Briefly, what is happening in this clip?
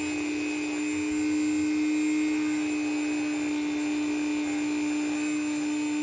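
Handheld rotary tool with a sanding drum spinning at high speed, a steady motor whine, grinding rust off a steel wrench's jaw.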